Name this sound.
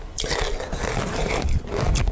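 ice eating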